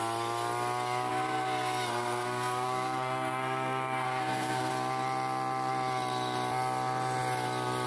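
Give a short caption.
Petrol brush cutter engine running at high revs while its circular blade cuts through grass and woody saplings.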